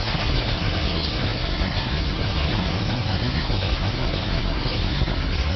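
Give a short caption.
A flock of fieldfares calling: many short, high calls scattered throughout, over a steady low background rumble.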